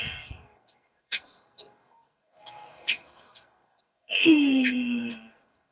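A woman's breathing during a slow yoga shoulder exercise: a soft exhale at the start, a few faint clicks, and a voiced sigh, slightly falling in pitch, about four seconds in.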